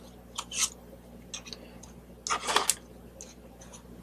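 Cardstock die cuts being handled and set down on a table: a few soft paper taps and slides, with a louder brief paper rustle about two and a half seconds in.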